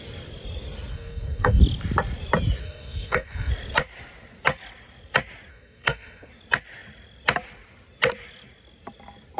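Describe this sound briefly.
Extrema Ratio Tuscan knife being batoned through a thick stick.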